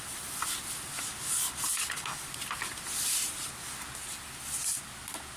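Paper and card album inclusions being handled: paper sliding and rustling in short strokes, with a few light taps and clicks.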